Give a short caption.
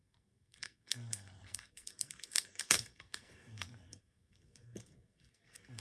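A Pokémon booster pack's foil wrapper being crinkled and torn open, with sharp clicks and rustles.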